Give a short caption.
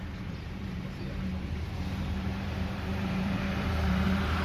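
Car driving on a wet road, heard from inside the cabin: a steady low engine hum under the hiss of tyres on water.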